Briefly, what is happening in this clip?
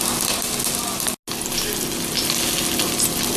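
Meat skewers sizzling over hot charcoal on the rack of a Femor tabletop smokeless grill, a steady hiss with scattered small pops. A faint steady hum runs underneath, from the grill's built-in fan.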